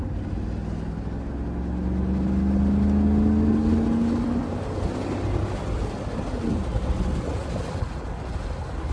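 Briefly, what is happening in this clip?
1991 Mercedes-Benz R129 SL heard from inside the cabin pulling away from a stop.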